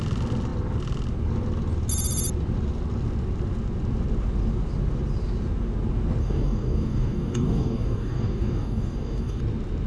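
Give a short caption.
Boeing 737-800 touching down and rolling out on the runway, heard from the cockpit: a steady, loud rumble of engines and wheels on the runway, with light clicks and rattles throughout.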